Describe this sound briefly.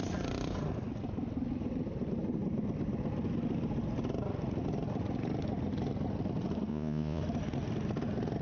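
Several small mini bike engines running steadily together, the nearest being the rider's own bike.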